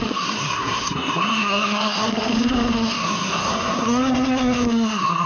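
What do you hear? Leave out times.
Eachine Wizard X220 racing quadcopter's brushless motors and propellers whining loudly, heard from the drone itself.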